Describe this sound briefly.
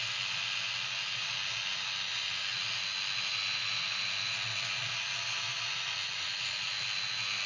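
Battery-powered Sonic Scrubber oscillating cleaning brush running steadily as its bristles scrub flux residue off a circuit board wet with isopropyl alcohol.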